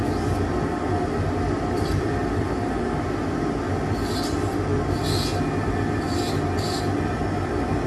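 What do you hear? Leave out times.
Dental lab rotary handpiece spinning a thin cutting disc against pre-sintered Katana zirconia: a steady motor whine and hum, broken by short, irregular high-pitched scratchy squeals each time the disc bites into the material. One sharp click sounds late on.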